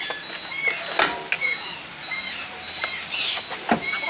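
A bird calling over and over with short, high chirps, about two a second. A single sharp knock comes a little over a second in, with a few lighter knocks after it, from the large cardboard-wrapped furniture being handled in the back of an SUV.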